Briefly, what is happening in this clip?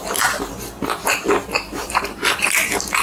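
Close-miked chewing: a man eating chicken curry and rice by hand, with many short irregular mouth clicks.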